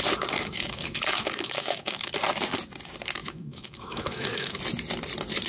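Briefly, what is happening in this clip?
Foil trading-card pack wrapper being torn open and crinkled by hand: a run of irregular crackles.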